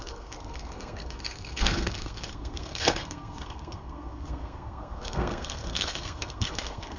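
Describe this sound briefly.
Foil wrappers of Panini Phoenix H2 football card packs crinkling and tearing as packs are ripped open by hand, in several short bursts.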